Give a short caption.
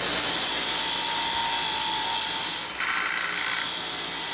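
Bench grinder's wire wheel running with a straight razor blade pressed to it, the wire bristles scratching off rust and old grime.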